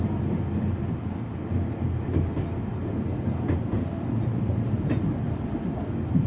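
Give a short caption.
Running noise inside a Tobu 500 series Revaty electric train car: a steady low rumble of wheels on rail.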